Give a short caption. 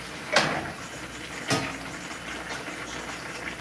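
Three sharp clanks of a pan lid and a cooking utensil against the pan.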